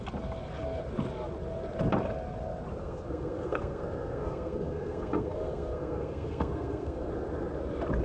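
Motorboat running steadily, a low rumble with water noise, with a few sharp knocks and clicks scattered through it.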